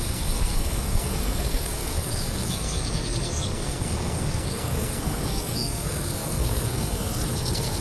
Beaver Pond, Kanata, Ontario, Canada
World Listening Day, WLD, Beaver Pond, South March Highlands, birds, crickets
18 July 2010